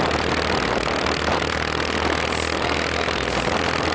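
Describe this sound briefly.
Norton Commando Mk.III Interstate's 850cc parallel-twin engine pulling along on the road, its pitch rising and dropping several times as it revs up and changes gear, under a steady rush of wind and road noise.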